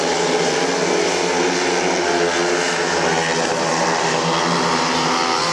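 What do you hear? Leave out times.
Speedway motorcycles racing on a dirt track. Their engines run hard without a break, the pitch rising and falling again and again as the riders open and close the throttle through the bends and straights.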